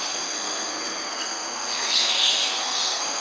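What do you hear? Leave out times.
Steady chorus of insects shrilling at several high pitches at once, over a broad background hum, with scattered bird chirps.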